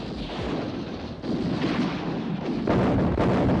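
Artillery fire and explosions, coming in waves of blasts that grow louder, loudest about three seconds in.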